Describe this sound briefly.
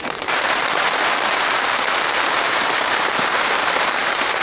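Rain falling in a forest.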